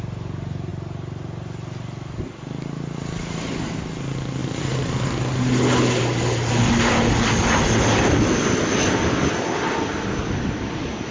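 Wings Air ATR 72-600's twin turboprop engines at takeoff power, with a steady low propeller drone. The sound grows louder as the aircraft rolls and lifts off, is loudest around five and a half to eight and a half seconds in, then eases as it climbs away.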